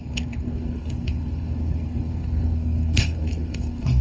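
Small plastic clicks from handling a toy doll bike while its plastic kickstand is fitted: a few faint ticks, then one sharp click a little after three seconds in.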